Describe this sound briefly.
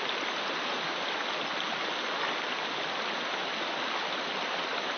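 River water running steadily over a shallow rocky bed, an even rushing sound.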